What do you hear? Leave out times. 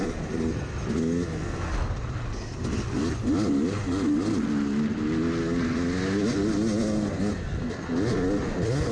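Dirt bike engine being ridden hard, revving up and easing off over and over as the rider works the throttle around the track.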